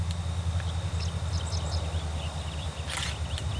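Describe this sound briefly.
Low steady rumble of distant Norfolk Southern diesel locomotives approaching, with small birds chirping over it and a thin steady high tone.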